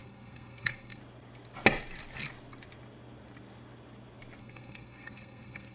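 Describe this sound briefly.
Wooden rolling pin working thin dough pieces on a floured board.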